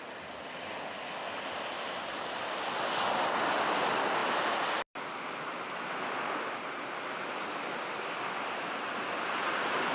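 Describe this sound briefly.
Small surf breaking and washing up a sandy beach.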